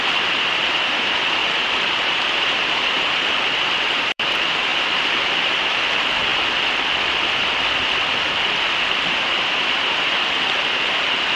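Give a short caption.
Steady rush of the Brooks River's water, an even hiss with no separate splashes.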